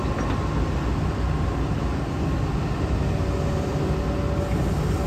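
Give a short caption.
Hitachi ZAXIS 210K hydraulic excavator's diesel engine running steadily.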